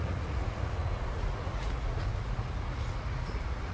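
Steady background noise in a busy shop: a constant low rumble under an even hiss, with no single sound standing out.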